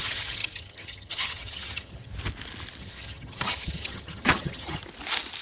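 Footsteps crunching through dry fallen leaves and brittle grass, roughly one step a second.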